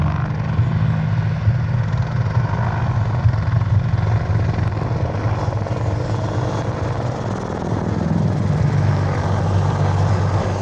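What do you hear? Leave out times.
AH-64 Apache attack helicopter flying close: the deep throb of its four-blade main rotor together with the rush and whine of its twin turboshaft engines.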